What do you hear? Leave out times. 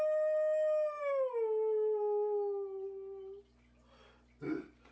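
A man howling like a wolf.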